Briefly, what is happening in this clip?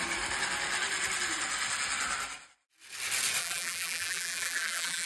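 Toy train running on toy track.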